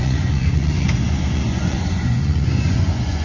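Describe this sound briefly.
GMC Sierra HD pickup's engine working hard under load while towing a stuck motorhome out of soft sand, its revs rising and dropping back several times as the tyres spin and dig in.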